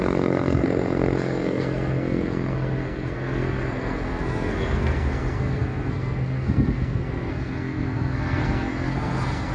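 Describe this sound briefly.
Highway traffic, with trucks and cars passing and a steady engine drone.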